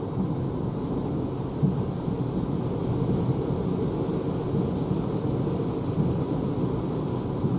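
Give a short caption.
Steady tyre and road noise heard inside the cabin of a Renault ZOE electric car driving on a wet road. It grows slightly louder as the car picks up speed.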